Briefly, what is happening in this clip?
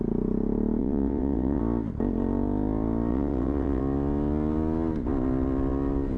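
Motorcycle engine accelerating hard through the gears.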